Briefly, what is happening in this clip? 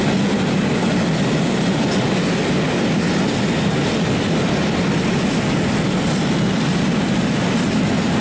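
Freight train of open-top gondola wagons rolling past: a steady, even rumble of steel wheels on the rails.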